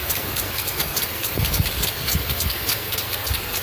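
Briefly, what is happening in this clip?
Several impact sprinklers running: rapid, uneven clicking of their swinging arms over the hiss of the water spray.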